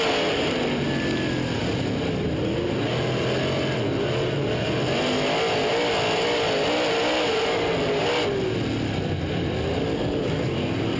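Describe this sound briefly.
Dirt modified race car's V8 engine, heard from inside the cockpit at racing speed.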